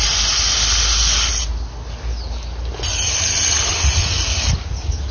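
Garden hose spray nozzle spraying tap water into a plastic tub: a steady hissing splash that breaks off for about a second, comes back, and stops for good about two-thirds of the way through.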